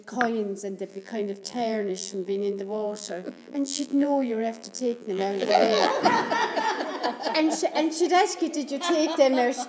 Tobar Íosa, Cahir Abbey, Co. Tipperary, Ireland - Mary Tobar Íosa
Mary from Cahir recalls her memories of the holy well Tobar Íosa near Cahir Abbey. Recording as part of the Sounding Lines Visual Art Project by Claire Halpin and Maree Hensey which intends to isolate and record unusual and everyday sounds of the River Suir in a visual way. Communities will experience a heightened awareness and reverence for the river as a unique historical, cultural and ecological natural resource. The artists will develop an interactive sound map of the River which will become a living document, bringing the visitor to unexpected yet familiar places.
21 March, 12:00